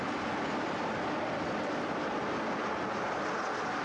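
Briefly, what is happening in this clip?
Diesel locomotive running past close by.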